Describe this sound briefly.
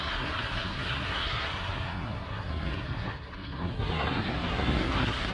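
Wind noise buffeting the microphone of a skier moving downhill, a steady rumble, with the hiss of skis sliding and carving over packed snow that swells and fades with the turns.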